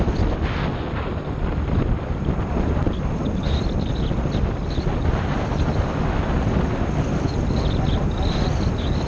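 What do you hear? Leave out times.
Honda Rebel motorcycle engine running under way, with steady wind noise on the microphone. Past the two-thirds mark the wind drops away as the bike slows, and the engine note shifts up and down as it comes to a stop in traffic.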